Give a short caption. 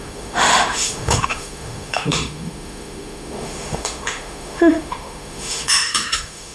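Small makeup items and their plastic cases being handled.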